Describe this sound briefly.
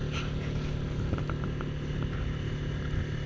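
Outboard motor of a small open wooden boat running steadily under way, with water rushing along the hull.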